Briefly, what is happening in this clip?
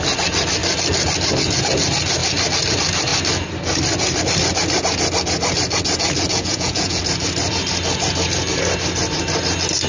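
A hand-held hacksaw blade sawing back and forth through a CPVC water pipe in quick, even strokes.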